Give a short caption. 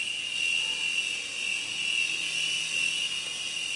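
X20 two-channel toy RC helicopter in flight: its small electric motors and coaxial rotors give a steady high-pitched whine.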